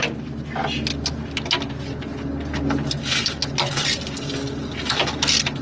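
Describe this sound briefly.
Hand ratchet and socket working rusty transmission pan bolts: irregular sharp metallic clicks and scrapes as the handle is swung and ratcheted back.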